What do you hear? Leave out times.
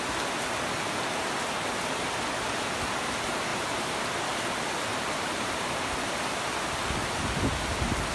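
Heavy rain falling steadily on a tent roof: a dense, even hiss.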